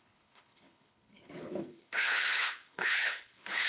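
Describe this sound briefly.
Leftover flour being scraped across a wooden butcher-block tabletop and gathered into a glass bowl.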